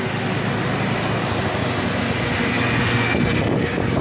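Road and wind noise of a moving vehicle heard from on board, a steady rush that grows louder near the end.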